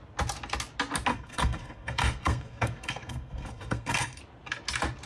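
Irregular clicks and taps of hard plastic as the Telstra Cobra XH modem's casing and circuit board are handled and prised at by hand, the loudest clicks a little under two seconds in.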